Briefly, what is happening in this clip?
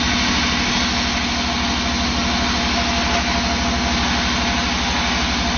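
Vertical band sawmill running steadily with a constant machine hum.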